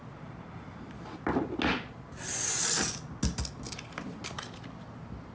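Two sharp knocks about one and a half seconds in, the second louder, as hard tools are set on a tabletop. Then about a second of dry scraping from a piece of coarse sandpaper being handled or rubbed, then a few light clicks.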